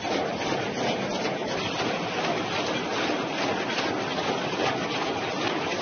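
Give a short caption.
Industrial egg-processing machinery running, a constant mechanical noise with rapid, even clicking from the egg-cracking mechanism.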